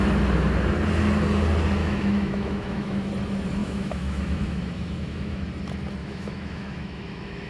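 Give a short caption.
Road traffic: a heavy vehicle's engine rumbles by.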